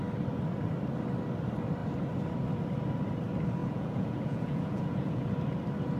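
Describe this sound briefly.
Shanghai Maglev train running at speed, heard from inside the cabin.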